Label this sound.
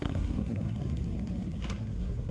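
motorcycle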